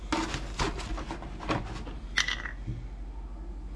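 A few sharp clicks and knocks of kitchen containers and utensils being handled on a counter, over a low steady hum; one clink about two and a half seconds in rings briefly.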